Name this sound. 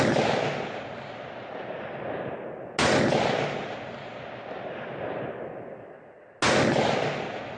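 rifle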